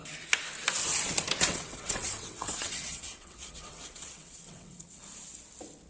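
Paper rustling as a page of a printed exam booklet is handled and turned, with a few sharp crackles in the first half before it dies down.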